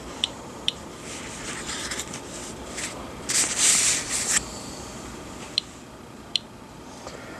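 Radiation Alert Inspector Geiger counter giving single audible clicks a second or more apart, four in all, the slow rate of a background count of about 36 counts per minute. About three seconds in there is about a second of scraping and rustling as the counter is handled over a paper plate.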